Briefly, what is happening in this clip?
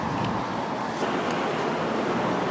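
Steady rushing outdoor city noise with a few faint clicks.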